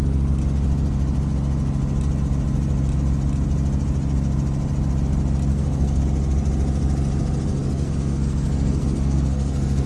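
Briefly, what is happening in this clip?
Robinson R44 Raven helicopter heard from inside the cabin in flight: the steady drone of its piston engine and main rotor, with a deep rotor throb underneath.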